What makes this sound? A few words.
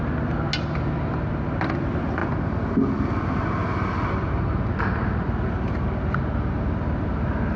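compartment door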